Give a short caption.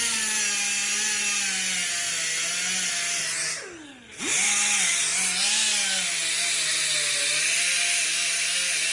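Air-powered die grinder spinning a wheel against a metal bicycle fender, its pitch sagging and wavering as it is pressed into the metal, over a steady hiss.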